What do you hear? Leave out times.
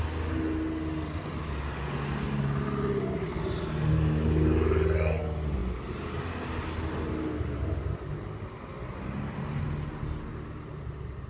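Engines of a line of small hatchback cars, Abarth 500s among them, driving past one after another.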